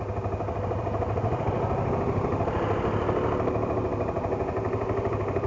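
Motorcycle engine running steadily while riding, with a rapid, even pulsing.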